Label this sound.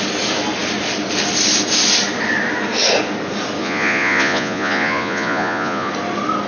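crow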